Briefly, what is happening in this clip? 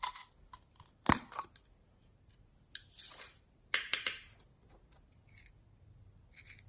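Small plastic containers of slime toppings being handled, opened and shaken out over the slime: a string of separate short crackles and rustles, with a few sharp clicks.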